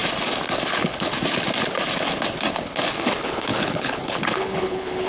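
Crackling and clattering of a stick raking through a wood campfire's burning embers and charred sticks, a dense run of sharp crackles that stops about four and a half seconds in.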